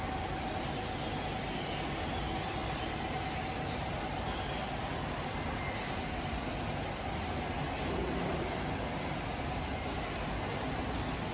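Roller-coating line running: conveyor belt drive and machine fans make a steady mechanical hum with a thin whine. A brief louder rumble swells about seven and a half seconds in.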